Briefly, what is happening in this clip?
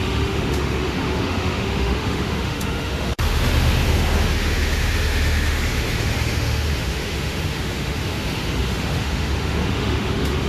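Busy city-street traffic ambience: a steady rumble of cars, trucks and buses passing.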